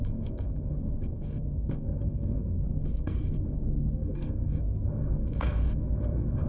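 Fresh green beans snapped by hand into pieces: a series of short crisp snaps at uneven intervals, the loudest about five and a half seconds in, over a steady low hum.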